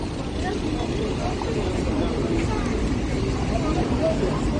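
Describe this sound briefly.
Busy city street ambience: steady traffic rumble under the chatter of passers-by.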